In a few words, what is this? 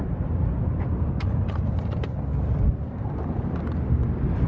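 traffic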